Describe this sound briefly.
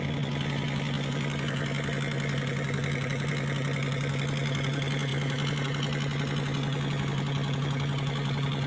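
Fishing boat's engine running steadily at constant speed, a low even hum that holds the same pitch and level throughout.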